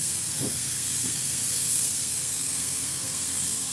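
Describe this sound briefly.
Compressed-air paint spray gun hissing steadily while spraying paint, with a low hum underneath that shifts in pitch now and then.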